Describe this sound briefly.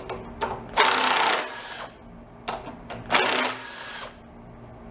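Cordless impact driver rattling in three short bursts, backing out the bolt that holds a small-engine carburetor's float bowl, with a few sharp clicks from handling the parts between bursts.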